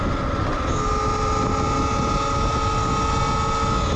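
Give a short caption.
Talaria Sting R MX4 electric dirt bike's motor whining while riding, over a steady low rush.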